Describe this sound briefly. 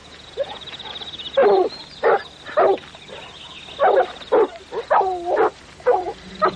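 A dog barking repeatedly, in short irregular barks, over a faint high thin trill.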